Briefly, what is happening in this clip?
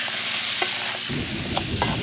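River prawns sizzling hard in a hot wok while a metal spatula stirs and scrapes them.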